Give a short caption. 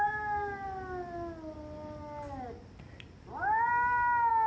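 A cat's aggressive territorial yowling: two long, drawn-out caterwauls, each slowly sagging in pitch.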